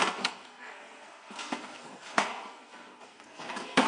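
Hollow plastic knocks and clatters as a hooded plastic cat litter box is lifted and its lid and tray are handled. There is a cluster of knocks near the start, single knocks around one and a half seconds in, and another cluster about three and a half seconds in.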